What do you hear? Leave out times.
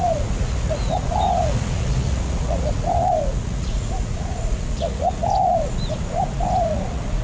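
Doves cooing, most likely spotted doves.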